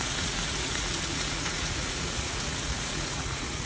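Cauliflower rice stir fry cooking in butter in a skillet, a steady, soft sizzle as heavy cream is poured in.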